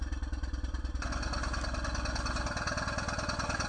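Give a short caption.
Moored riverboat engines idling with a steady, rapid pulse.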